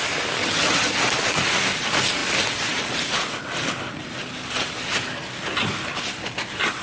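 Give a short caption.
Tissue paper rustling and crinkling as spilled water is wiped from a desk: a dense crackle of small sounds that thins out later.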